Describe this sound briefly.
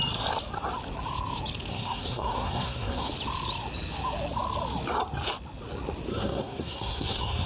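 African lions growling as they feed on a zebra carcass, with a few louder rough snarls. Behind them birds chirp repeatedly over a steady high insect drone.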